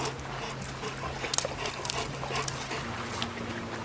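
Wet flat-coated retriever panting, with scattered sharp taps of footsteps on wet concrete. A steady low hum runs underneath.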